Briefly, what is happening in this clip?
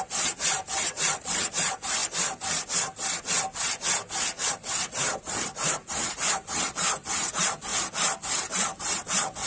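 Handsaw cutting across a wooden beam by hand: steady, rhythmic back-and-forth strokes.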